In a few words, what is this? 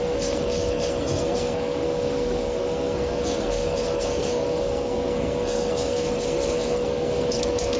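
spray can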